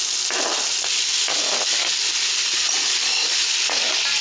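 Diced raw chicken breast sizzling as it drops into hot butter and oil in a Dutch oven, the sizzle swelling as the pieces land. About half a dozen short scrapes and knocks cut through it as a knife pushes the chicken off a plastic cutting board.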